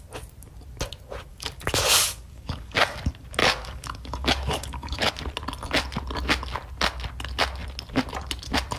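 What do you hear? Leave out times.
Close-miked chewing and crunching of enoki mushrooms in a thick spicy sauce.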